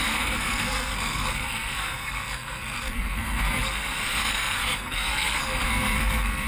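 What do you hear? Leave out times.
KTM 450 dirt bike's single-cylinder four-stroke engine running under way on a gravel road, largely buried in a steady rush of wind noise over a helmet-mounted camera.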